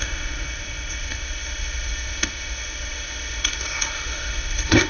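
A few light plastic clicks and ticks as a smartphone's internal parts are handled and pressed into place during reassembly, then one sharp, louder click near the end.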